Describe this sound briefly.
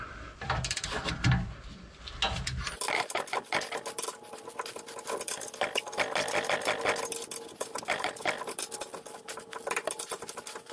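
Socket wrench ratcheting on the 5/8-inch U-bolt nuts of a leaf-spring axle.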